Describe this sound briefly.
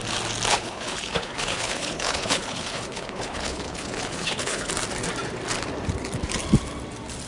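Graham cracker packaging being handled and opened: irregular crinkling and rustling of wrappers, with a few sharper crackles.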